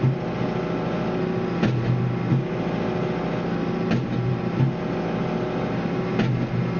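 Tractor engine running steadily, heard from inside the cab, while a Danuser Hammer hydraulic post driver strikes a wooden fence post four times, about every two and a quarter seconds. Each sharp blow is followed by a lighter knock about half a second later.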